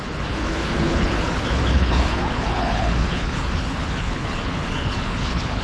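Steady city traffic noise with a heavy low rumble, swelling over the first couple of seconds. A few faint high bird chirps come in the second half.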